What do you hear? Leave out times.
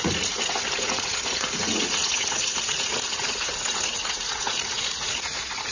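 Flour-coated chicken pieces deep-frying in hot oil in a pan: a steady sizzle with dense crackling.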